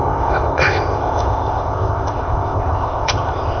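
Steady road and engine noise heard inside the cabin of a moving car on a winding mountain road, with a single sharp click about three seconds in.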